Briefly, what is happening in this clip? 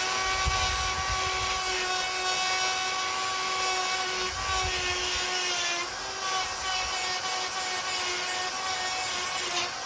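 Electric grinder running at full speed while a spark plug is ground flat.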